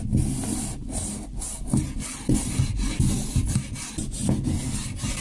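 Knife cutting through a rolled paper fuse tube on a wooden cutting board: a repeated rasping scrape of the blade, with a few sharp knocks of the blade against the board.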